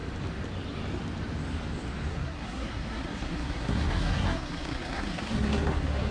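Street traffic noise with a small dump truck's engine running close by; its low rumble swells about four seconds in and again a little later.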